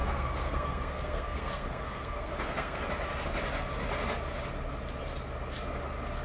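Light EMD diesel locomotives running without a train, with a steady low engine hum. Wheels click now and then over the rail joints.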